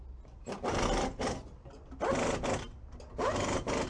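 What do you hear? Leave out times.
A red trolley floor jack rattling in bursts as it is wheeled across brick paving.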